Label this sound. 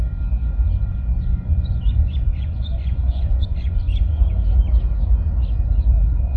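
train horn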